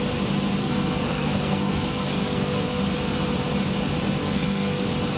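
Steady machine hum with an even hiss. No distinct clunk or knock stands out.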